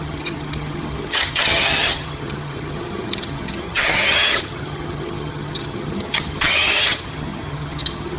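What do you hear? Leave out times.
Cordless power driver on a long extension spinning out valve-cover bolts.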